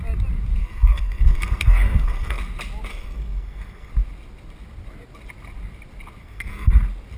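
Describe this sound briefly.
Men's voices calling out at a distance, over uneven low rumbling on the microphone.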